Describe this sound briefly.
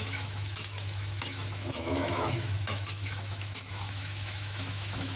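Sliced onions and green chillies sizzling in oil in an iron kadai, with a spatula scraping and clacking against the pan as they are stirred, in bursts of quick knocks.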